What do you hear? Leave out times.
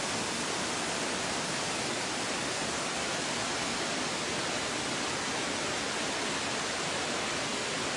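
Steady rushing of a waterfall pouring into a rock pool and a rocky stream, loud and even.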